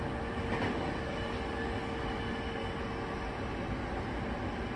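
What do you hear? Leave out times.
Running noise heard inside a JR E231-series electric train's motor car travelling between stations.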